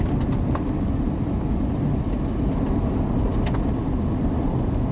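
Steady low rumble of road and wind noise from a moving chase vehicle, with a few faint clicks.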